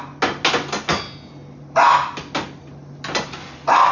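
A dog barking indoors, single barks about two seconds apart, three in all. Between the first two barks come a few light clicks and a short metallic clatter.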